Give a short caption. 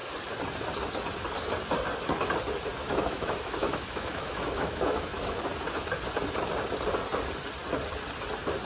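Steady rain pattering, a dense, even hiss of many small drops ticking close by.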